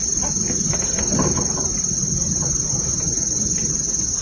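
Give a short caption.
Steady insect chorus, a constant high-pitched trill.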